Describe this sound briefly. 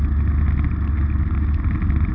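Polaris RZR side-by-side's engine running while driving along a wet, slushy road.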